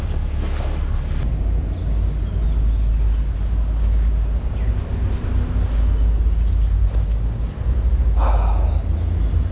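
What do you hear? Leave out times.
Kawasaki Ninja 400's 399 cc parallel-twin engine running steadily through an Akrapovic full-system exhaust, with a deep, loud exhaust note.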